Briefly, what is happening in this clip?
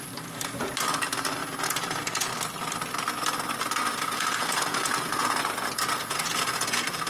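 Several HEXBUG Nano Nitro vibration-powered micro robots running over a plastic habitat: a steady mechanical buzz from their vibration motors with a dense, irregular clatter of small clicks as they skitter and knock against the plastic walls.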